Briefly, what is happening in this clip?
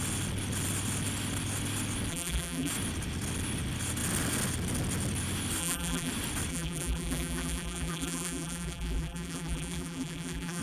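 Motorcycle engine running steadily at cruising speed, heard on board the moving bike, with wind and road noise.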